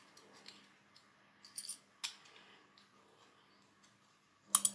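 Small plastic and die-cast metal parts of a Matchbox toy car clicking and clacking as they are fitted together by hand, with two sharp, louder clicks near the end as a piece comes loose.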